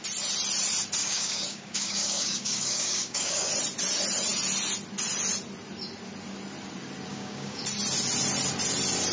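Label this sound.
spray gun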